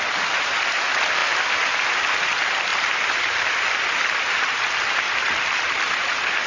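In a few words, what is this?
audience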